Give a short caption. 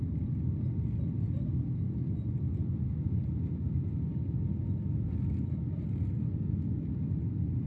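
Jet airliner engines heard from inside the cabin spooling up for takeoff.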